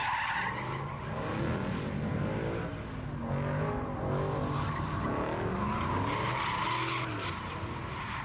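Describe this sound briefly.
Tires squealing continuously as cars spin donuts and burnouts, with engines revving up and down underneath.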